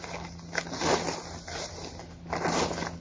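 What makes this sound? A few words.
tarp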